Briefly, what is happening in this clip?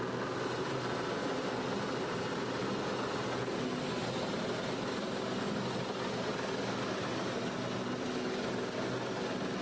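A boat's engine running steadily under way, with a constant rush of wind and water over it.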